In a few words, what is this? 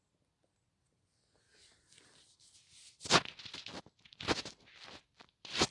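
gravel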